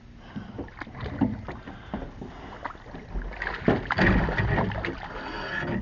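A hooked trout splashing and thrashing at the surface beside a boat as it is reeled in, with scattered knocks and clicks. The splashing is heaviest from about three to five and a half seconds in.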